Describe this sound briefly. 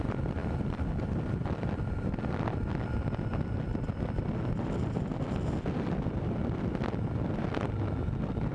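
Steady wind noise buffeting the microphone of a camera on a Honda CB1000R at highway speed, over a low, even rumble from the motorcycle and the road.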